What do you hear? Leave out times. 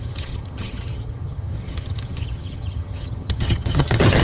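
Crusty sourdough loaf crackling and crunching as it is pressed in the hands.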